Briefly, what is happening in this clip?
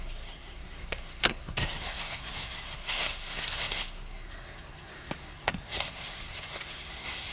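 Marshmallow bunny candies tossed onto a car dashboard and a plush monkey: scattered light taps and soft thuds, with stretches of crinkly rustling in between.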